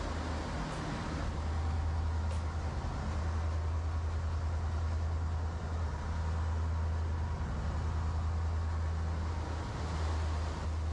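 Sportfishing boat's engines running steadily under way: a loud, constant low drone, with the hiss of the wake and spray over it.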